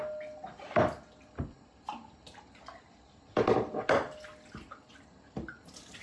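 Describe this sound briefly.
A glass jar of gherkins being handled and turned over: brine sloshing and dripping inside, with several sharp clicks and knocks of the glass and lid.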